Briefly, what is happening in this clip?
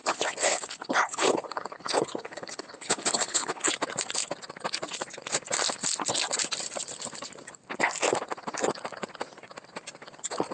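Close-miked ASMR eating by hand: wet chewing and smacking of rice and chicken curry, with fingers squishing rice into the gravy.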